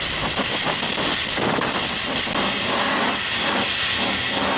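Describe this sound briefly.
Oxy-fuel torch flame hissing steadily while heating a cast iron wheel for brazing.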